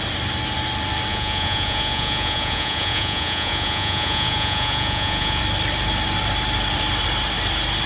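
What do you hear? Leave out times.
Plate ice machine running.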